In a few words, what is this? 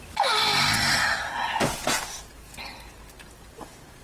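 yawn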